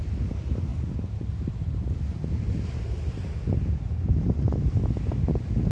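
Wind buffeting the microphone in uneven gusts, stronger in the second half, over the wash of small waves on a shingle shore.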